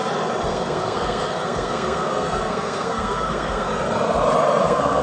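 Handheld propane searing torch (Sous Vide Gun) burning at full flame as it sears steaks on a griddle: a steady, loud rushing roar that swells a little about four seconds in.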